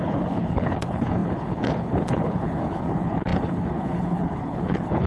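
Wind buffeting the microphone on a ferry's open deck, over the ship's steady low hum, with a few sharp clicks.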